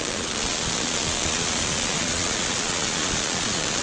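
River water rushing over a weir and through the boulders below it: a steady, unbroken rush of white water.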